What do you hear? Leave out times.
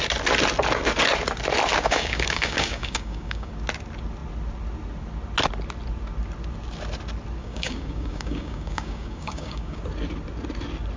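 Powdery chunks of freezer frost bitten and chewed.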